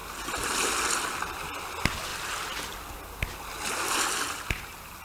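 Sea waves washing in, a soft hiss that swells and falls away twice, with a few small clicks between.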